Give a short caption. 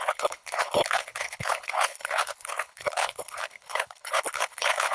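A Rubik's cube being turned fast by hand.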